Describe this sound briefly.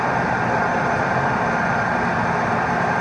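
M1A1 Abrams tank's gas turbine engine running steadily, a dense rushing noise with a thin high whine on top.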